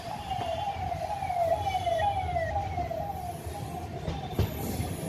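A siren wailing, its pitch sliding down and jumping back up about twice a second and fading near the end, over the low rumble of the moving train.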